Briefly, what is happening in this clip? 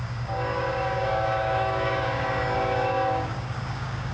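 Freight locomotive air horn sounding three blasts.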